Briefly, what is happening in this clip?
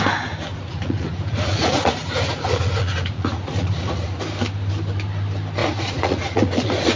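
Cardboard box being handled and rubbed as a plastic bulb holder is pushed into a hole cut in its back: scraping and rustling of cardboard.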